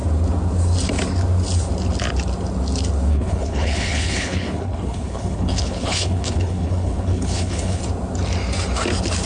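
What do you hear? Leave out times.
Steady low electric hum of an open freezer running, with a few faint clicks and two short soft rustles as the person leaning into it shifts.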